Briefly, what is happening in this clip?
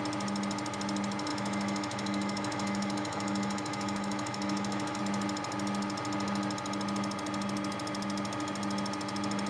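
Metal-turning lathe running steadily while turning down a small drilling jig held between chuck and tailstock centre.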